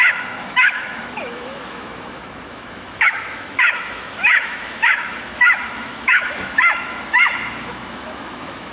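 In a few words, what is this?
dog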